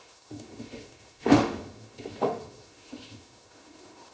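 Fish curry simmering in a pan, its gravy bubbling gently. A sudden loud clatter comes about one and a half seconds in, with a quieter one about a second later.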